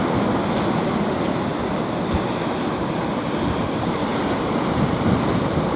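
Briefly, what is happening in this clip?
Sea surf.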